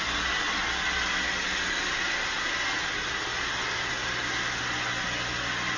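Robot vacuum cleaner running: a steady hiss with a low hum underneath.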